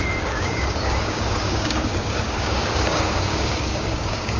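Wind buffeting the microphone in a steady low rumble over small lake waves lapping against a rocky shoreline, with a faint wavering high tone in the first second or so.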